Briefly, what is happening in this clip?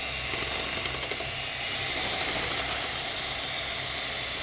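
Electric hand mixer running steadily with a high motor whine, its beaters whisking batter in a bowl.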